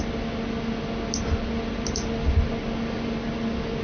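A few faint computer mouse clicks, two of them close together about halfway through, over a steady low electrical hum, with a soft low thump just after.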